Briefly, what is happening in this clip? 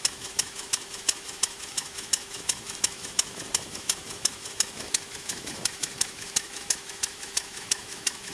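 Small vintage stationary engine running steadily while pumping water.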